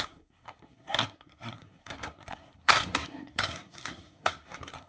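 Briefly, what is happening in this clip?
Hard plastic dinosaur toy figures knocking and clacking against each other in quick, irregular hits, a dozen or more.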